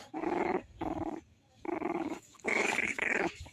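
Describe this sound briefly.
Puppies growling during rough play, in a series of short bursts.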